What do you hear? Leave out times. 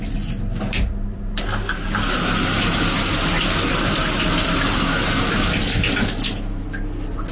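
Water running from a bathtub mixer tap as its lever handle is turned on and off.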